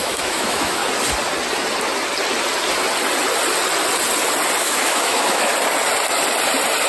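A rocky forest stream running: a steady rush of water that grows slightly louder.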